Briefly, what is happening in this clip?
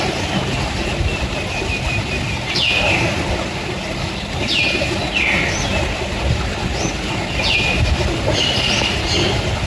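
A bird's short high chirps, a dozen or so at irregular intervals, each sliding sharply down in pitch, over a low steady rumble of outdoor background noise.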